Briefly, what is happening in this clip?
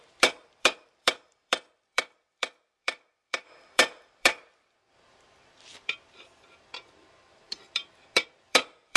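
Hand hammer striking a bar of 1/2-inch rebar on a small steel anvil while forging a pair of tongs.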